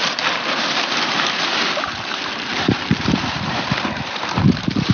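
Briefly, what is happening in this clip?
Water pouring and splashing out of a large plastic bag into a pond as tilapia are released, with the bag's plastic crinkling.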